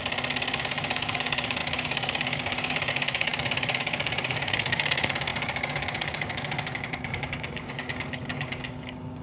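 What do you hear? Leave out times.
Compressor of a homemade air conditioner running with a steady hum.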